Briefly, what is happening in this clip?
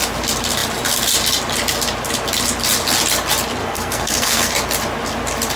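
Trading-card pack's foil wrapper crinkling and tearing open by hand.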